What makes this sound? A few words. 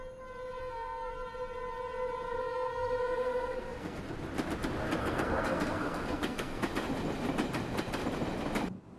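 train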